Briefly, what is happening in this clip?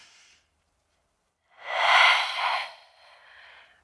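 A person breathing audibly through the airway during a yoga pose.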